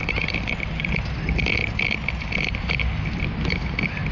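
Riding a bicycle along a paved path: a steady low rumble of wind on the microphone and rolling tyres, with irregular short high-pitched sounds on top.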